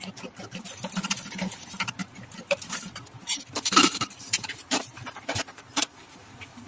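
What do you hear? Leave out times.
Metal cookware being handled at a gas stove: pots, lids and utensils knocking and scraping, with a few sharp clanks now and then over a low steady hum.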